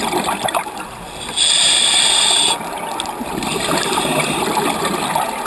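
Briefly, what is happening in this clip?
A scuba diver breathing through a regulator underwater.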